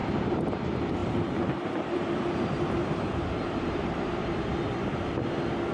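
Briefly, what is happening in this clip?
Jet engines of taxiing airliners at low taxi power: a steady rushing sound with a low hum held through it.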